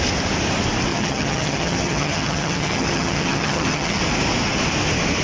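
Steady rushing of muddy floodwater flowing across a road, a continuous noisy wash with no breaks.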